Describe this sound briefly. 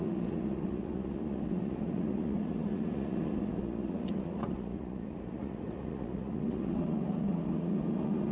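A car driving.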